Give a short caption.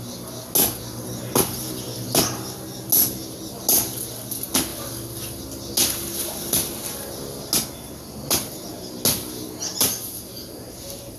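Machete chopping at brush and stems on the ground.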